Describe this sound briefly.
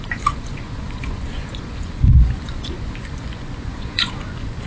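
Close-miked eating: chewing and wet mouth smacks of chicken curry with rice eaten by hand, as scattered sharp clicks.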